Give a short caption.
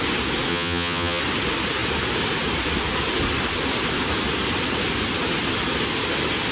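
Waterfall pouring into a plunge pool: a steady, loud rush of falling water, with a couple of brief low thumps.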